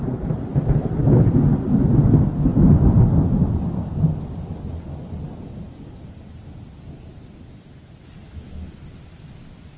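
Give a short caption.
Thunder.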